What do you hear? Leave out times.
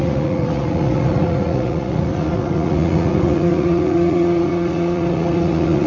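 Hydraulic power unit of a 250-ton horizontal metal baler running: an electric motor and pump giving a steady hum with a whine on top.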